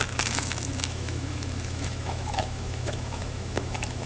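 A person biting into a toasted-bread sandwich: faint crunching in the first second, then quiet chewing.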